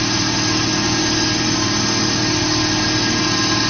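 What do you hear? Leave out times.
Titan TM20LV mini milling machine's spindle running steadily under load as a milling cutter cuts the edge of an aluminium bar, a constant machine hum with a steady whine over it.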